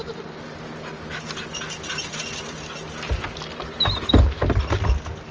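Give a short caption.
Goats' hooves knocking and clattering on a wooden plank as the goats jostle and climb for feed.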